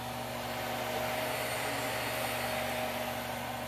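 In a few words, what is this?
vacuum cleaner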